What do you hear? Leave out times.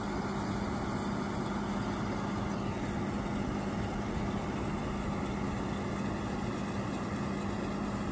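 Allis-Chalmers 7030 tractor's diesel engine running steadily under load while it pulls a John Deere 566 round baler picking up hay, with a constant low hum.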